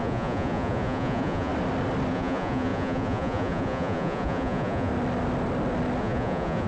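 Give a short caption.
E-flite Conscendo glider's electric motor and propeller running with a steady whine under a heavy rush of wind over the onboard camera's microphone.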